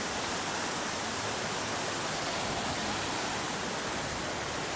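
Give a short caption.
Rushing floodwater from an overflowing river, a steady, even rush of flowing water.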